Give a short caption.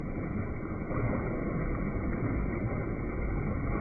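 Muffled splashing and sloshing of water from a swimmer's overarm strokes.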